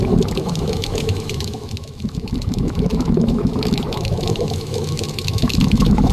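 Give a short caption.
Underwater sound of a scuba diver's regulator breathing.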